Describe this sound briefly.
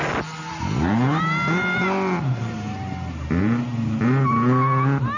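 Rally car engine revving hard, its pitch climbing and dropping several times, with short high tyre squeals as the car turns on wet tarmac.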